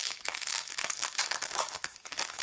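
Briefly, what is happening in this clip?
Foil wrapper of a trading card pack being torn open and crinkled.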